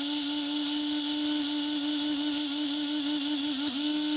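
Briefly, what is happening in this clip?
Spindle of a homemade Mantis CNC engraver, a small can-type electric motor, running free at speed with a steady high whine.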